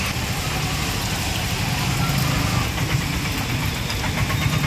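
Auto-rickshaw engine idling close by: a steady low running sound that takes on a faster, evenly repeating rattle from about halfway through.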